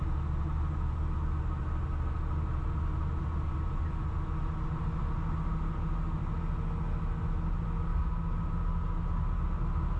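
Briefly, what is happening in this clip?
Mercedes diesel engine of a Thomas HDX school bus running steadily.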